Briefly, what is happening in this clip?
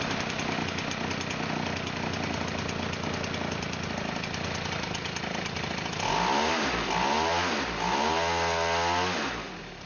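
Brand-new Zenoah G62 62 cc two-stroke model-aircraft engine turning a 23x8 propeller on its break-in run.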